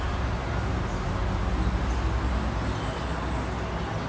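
Steady outdoor background rumble, low and even, with no distinct event standing out.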